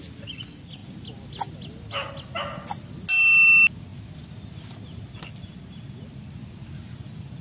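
A small bell on a set fishing rod's tip rings once, bright and sharp for about half a second, a little past two and a half seconds in: the sign of a fish striking the bait.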